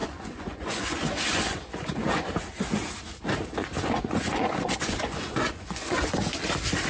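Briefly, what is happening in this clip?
Handling noise from a mower seat and its cover being worked by hand: the cover rustling as it is pulled and smoothed, and the seat shifting and knocking against the bench, in irregular knocks and scrapes.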